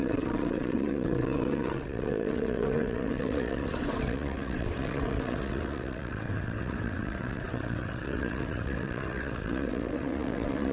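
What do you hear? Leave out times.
KTM dirt bike's engine revving up and down over a rough, rocky trail, with clatter and knocks from the bike over the stones.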